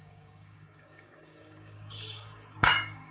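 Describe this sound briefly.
Julienned carrots, almonds and raisins frying quietly in oil in a nonstick pan over a low steady hum.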